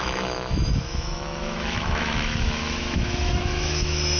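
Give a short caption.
Mikado Logo 500 electric RC helicopter in flight.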